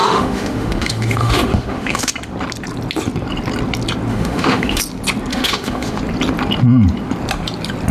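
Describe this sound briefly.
Close-miked eating sounds: chewing and slurping of noodles and prawns in spicy broth, with frequent small clicks of chopsticks.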